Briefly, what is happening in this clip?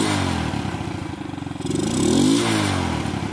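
Old motorcycle engine, running with its air filter removed.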